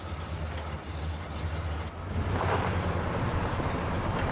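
A motor vehicle's engine running steadily, a low rumble with road or cabin noise over it. A short higher pitched sound cuts in about two and a half seconds in.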